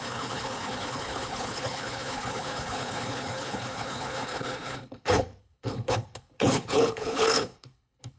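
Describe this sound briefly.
Cordless drill boring through a boat's aluminium.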